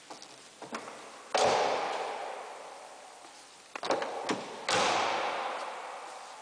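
Two car doors slammed shut in turn, each a sharp bang followed by a long echo. A few small clicks come just before each slam.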